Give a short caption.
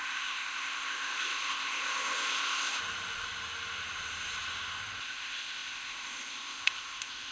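Motorcycle riding at speed on a wet highway in rain: steady wind and tyre-spray rush over the engine.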